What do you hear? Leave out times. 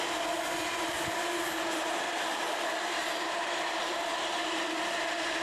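Freightliner Class 66 diesel locomotive passing through at speed with a long intermodal container train.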